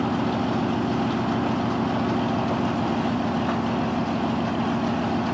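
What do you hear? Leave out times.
Northwest 80D crawler crane's engine idling steadily, an even low drone.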